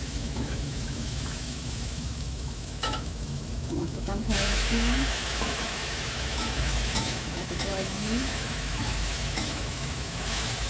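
Cut long beans stir-frying in hot oil in a stainless steel wok, a spatula scraping and clicking against the pan. About four and a half seconds in, the sizzle jumps abruptly louder as pieces of boiled chicken wing go into the oil, and the stirring goes on.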